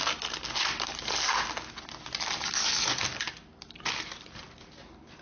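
A Pokémon trading-card booster pack's foil wrapper crinkling and tearing as it is opened by hand, in several short crackly bursts, the loudest about one and a half seconds in; the last sounds come about four seconds in.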